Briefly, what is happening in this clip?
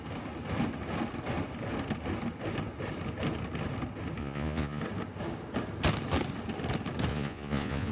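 Demolition implosion of an 11-story hospital tower: after a stretch of quieter background noise.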